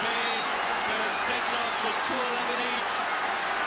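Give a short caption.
A large stadium crowd cheering steadily at a hurling match, with individual voices shouting above the din.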